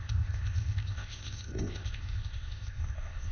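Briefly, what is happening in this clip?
Water pouring and splashing steadily as a man washes dust off his face.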